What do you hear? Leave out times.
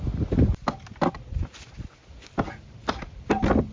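A long-handled tool striking the weathered wooden boards and posts of an old animal pen as it is knocked apart.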